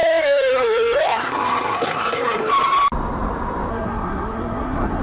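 Car tyres squealing in a skid, one shrill tone sliding steadily down in pitch and then jerking back up, followed by several sharp knocks. About two and a half seconds in it cuts to steady road rumble with a thin whine.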